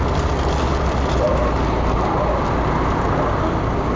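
Wind buffeting the microphone, a steady low noise, with faint rustling of gift-wrapping paper as a present is unwrapped.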